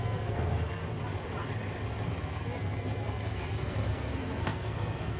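Cummins ISL9 inline-six diesel of a NABI 40-SFW transit bus running, heard from inside the bus: a steady low engine drone with cabin and road noise over it.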